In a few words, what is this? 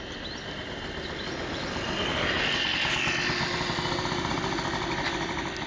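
motor vehicle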